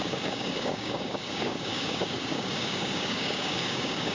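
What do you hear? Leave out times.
Loud, steady rush of the Moconá Falls' water pouring over the rock ledge into the river, with a boat motor running under it and wind on the microphone.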